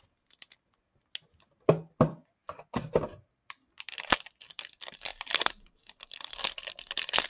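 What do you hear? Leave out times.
Clear plastic wrapper of a trading-card pack crinkling and tearing as it is ripped open by hand, in irregular bursts with a few sharp clicks.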